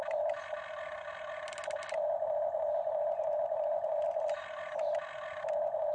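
Electric gear motors of a Huina RC toy excavator whining steadily as the arm and bucket move. The whine changes tone twice, for about a second or so each time, as different functions engage.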